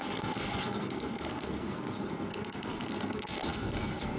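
Small cardboard trading-card deck box being handled, giving light taps and scrapes, with two sharp clicks about three and a half seconds in.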